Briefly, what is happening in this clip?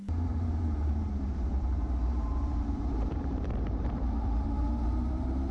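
Motorcycle riding heard from an on-bike camera: heavy wind rumble on the microphone, with the engine note slowly rising and falling.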